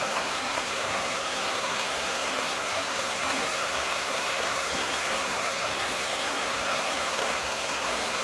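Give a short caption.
River water running steadily over rocks and gravel in the shallows.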